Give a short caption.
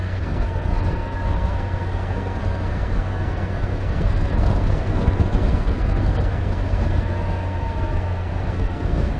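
2021 Can-Am Spyder F3T riding at highway speed, about 49–51 mph at 3,500 rpm, with engine, wind and road noise and a steady high hum over it. This is the hum that comes on around 49–50 mph, which the owner suspects comes from the drive belt pulleys.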